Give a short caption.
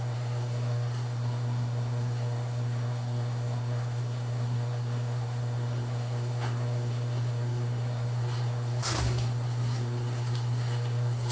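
Light metal clinks and taps as metal pieces are set into a milling-machine vise.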